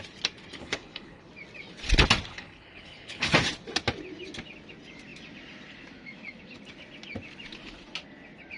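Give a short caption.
Birds' wings flapping in a wire-mesh aviary.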